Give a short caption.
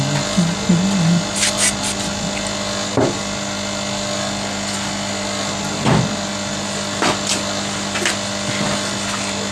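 Steady electrical hum with a few sharp clicks on top.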